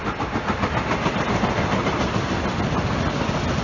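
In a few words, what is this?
passenger train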